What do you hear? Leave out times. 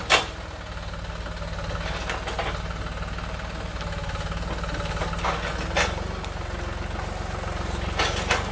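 John Deere utility tractor's diesel engine running steadily while its front loader pushes a log toward a portable sawmill. A few sharp knocks stand out.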